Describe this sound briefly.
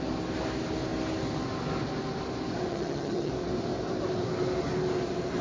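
DMU 40 monoBLOCK five-axis machining centre finishing a propeller blade with its spindle at 6,300 rpm: steady cutting and spindle noise over a hiss.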